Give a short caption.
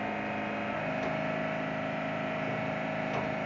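Steady drone of shipboard machinery running, with several steady tones held throughout and a couple of faint ticks.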